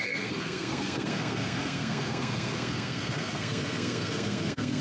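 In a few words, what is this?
vehicle engine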